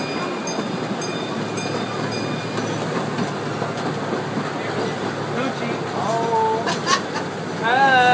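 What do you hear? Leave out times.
Small amusement-park train running along its track.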